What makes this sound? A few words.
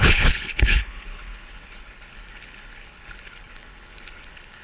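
glove rubbing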